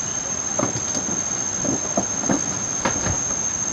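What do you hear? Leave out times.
Steady, unbroken high-pitched insect drone, holding one tone throughout.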